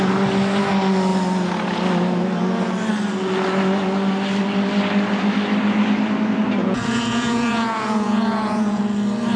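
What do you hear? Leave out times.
Mitjet race cars' Renault 2.0-litre four-cylinder engines at racing speed, one car after another in short passes. The engine note climbs under acceleration and drops at each gear change or lift.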